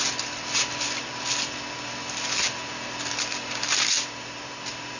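Thin Bible pages being leafed through by hand: a series of short paper rustles, the loudest about four seconds in.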